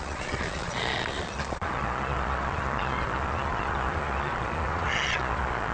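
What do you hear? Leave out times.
Wild birds calling: faint chirping throughout.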